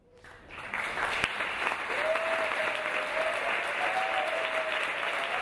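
Audience applauding: after a brief hush, clapping starts about half a second in and quickly swells to a steady, dense applause.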